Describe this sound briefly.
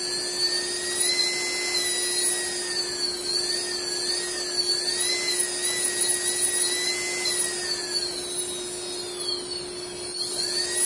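Small brushless outrunner motor driven by a SimonK-flashed 20 A ESC under servo-tester throttle, spinning up as a test after reflashing.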